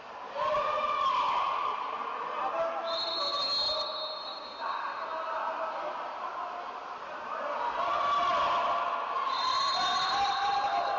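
Shouted voices at a water polo game, loud from about half a second in, with two short whistle blasts from a referee's whistle, one about three seconds in and one about nine and a half seconds in.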